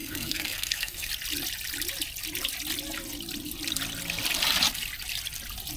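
Shallow water splashing and trickling, with a louder splash about three and a half seconds in.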